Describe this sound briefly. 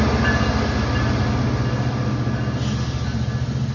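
A train rolling past on the tracks.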